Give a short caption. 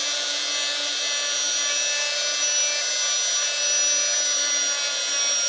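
Oscillating multi-tool with a triangular sanding pad running with a steady whine, its worn sandpaper rubbing dried residue off a steel putty knife blade.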